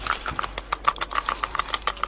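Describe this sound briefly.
Dice rattled in a cupped hand.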